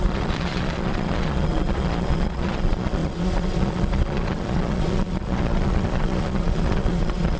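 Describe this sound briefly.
DJI Phantom quadcopter's motors and propellers humming steadily, picked up by the onboard camera, with wind buffeting the microphone.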